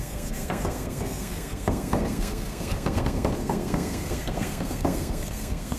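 Whiteboard eraser rubbing across a whiteboard in repeated, irregular back-and-forth strokes, wiping writing off the board.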